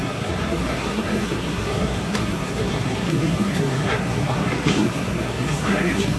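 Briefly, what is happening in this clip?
An engine running steadily, with people's voices and calls over it.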